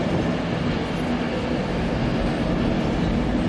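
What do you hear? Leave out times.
Avanti West Coast Class 390 Pendolino electric train running past.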